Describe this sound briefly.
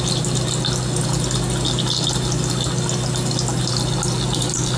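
Water circulated by a small pump, trickling and bubbling through tubing into a tank over a steady low hum, with fine dripping ticks.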